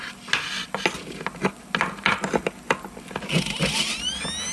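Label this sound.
hard drive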